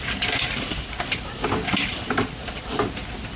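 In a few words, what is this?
sewer camera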